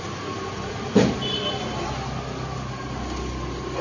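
A hand broom brushes over carpet and along a sliding-door track in a few scattered strokes, over a steady low hum. A sharp knock comes about a second in.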